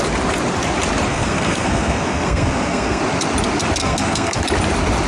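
River rapids rushing steadily over rocks, with a short run of faint sharp clicks a little after halfway.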